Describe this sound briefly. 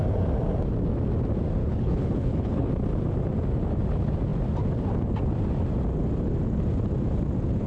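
Steady rush of airflow and engine noise on a camera mounted outside a light airplane as it comes over the runway threshold, touches down and rolls out.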